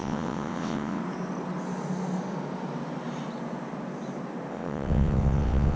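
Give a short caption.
Steady outdoor background noise.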